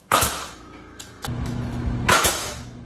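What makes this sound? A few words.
nail gun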